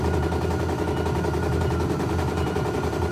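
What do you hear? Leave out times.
CNY E900 computerised embroidery machine stitching: a rapid, steady chatter of the needle going up and down as the hoop carriage moves the fabric, with a thin, steady whine over it.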